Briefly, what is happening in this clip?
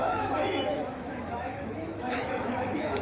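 Indistinct chatter of people talking, with voices overlapping.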